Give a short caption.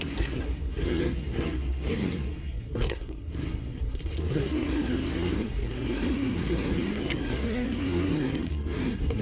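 A race Jeep's engine revving hard and dropping off again and again, heard from inside the gutted cab.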